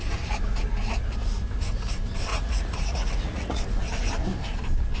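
A pen writing on a book's page, a faint scratching in short, irregular strokes as a dedication is written by hand.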